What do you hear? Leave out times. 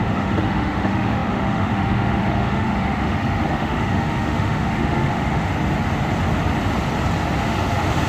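Road traffic driving through floodwater: steady engine noise and the hiss of tyres through standing water.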